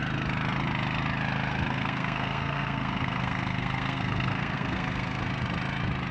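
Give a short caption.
Small single-cylinder engine of a walk-behind mini power tiller running while its tines churn soil.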